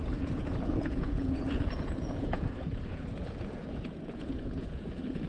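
Mountain bike being ridden along a dirt trail: a steady rumble of tyres and moving air with scattered sharp clicks and rattles from the bike.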